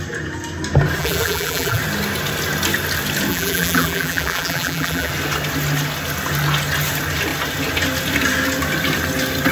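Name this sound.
faucet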